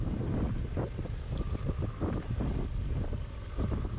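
Wind buffeting the microphone over the steady low rumble of a fishing boat under way at trolling speed.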